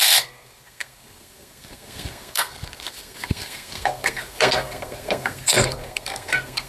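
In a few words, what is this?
cordless ratchet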